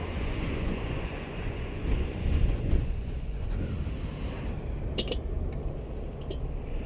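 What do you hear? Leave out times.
Wind rumbling steadily on the microphone, with faint surf behind it. A few sharp knocks and clatters from gear being handled break through.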